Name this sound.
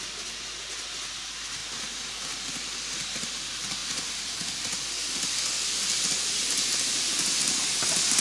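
model train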